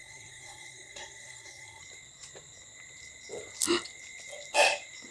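Close-up eating noises, chewing and mouth sounds, with two short louder ones about four and five seconds in, over a steady faint high-pitched whine.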